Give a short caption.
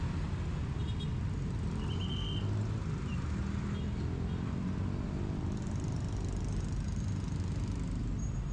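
Tail end of a ballast train rumbling past a railway level crossing.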